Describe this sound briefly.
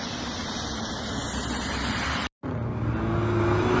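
A car engine revs up and down while its tyres skid and hiss across wet asphalt.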